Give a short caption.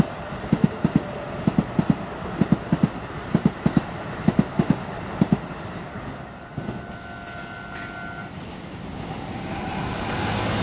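Train passing over a level crossing.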